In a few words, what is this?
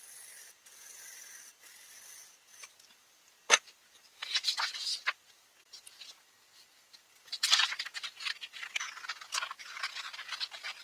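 scissors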